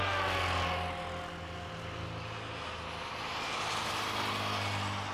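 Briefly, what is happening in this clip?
Steady jet-engine roar from a Boeing 777F moving along the runway, mixed with road vehicles passing several times, each one swelling and fading.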